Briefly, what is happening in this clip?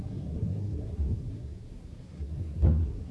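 Rolling thunder.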